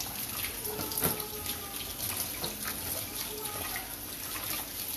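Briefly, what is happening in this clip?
Sweet potato doughnuts (kuih keria) deep-frying in a wok of hot oil: a steady sizzle, with the clicks of a utensil in the wok now and then.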